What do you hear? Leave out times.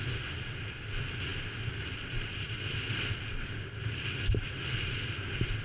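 Downhill mountain bike ridden fast down a rough dirt trail: steady wind rush over the camera microphone with tyre and chain rattle, broken by about half a dozen sharp knocks as the bike hits bumps and lands.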